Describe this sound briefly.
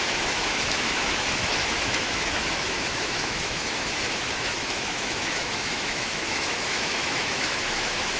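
Heavy rain falling steadily onto a waterlogged street, a continuous even hiss of the downpour.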